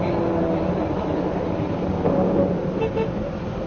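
MCW Metrobus on the move: a prominent differential whine, in several tones, falling slowly in pitch as the bus slows, over the low, steady running of its Gardner diesel engine.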